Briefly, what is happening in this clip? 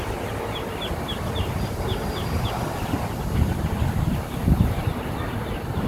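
Wind buffeting the microphone in gusts.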